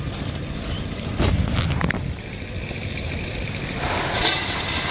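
Wind buffeting the microphone, an uneven low rumble, with a louder rustling hiss that comes in about four seconds in.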